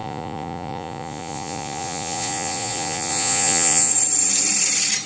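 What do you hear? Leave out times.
Benchtop drill press running, its bit grinding into a piece of saw-blade steel.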